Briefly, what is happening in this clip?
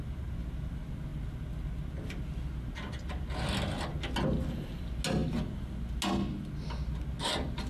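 Metal scribe scratching and tapping on a boiler's metal top panel while marking along a small template: a run of sharp clicks and short scrapes, over a steady low hum.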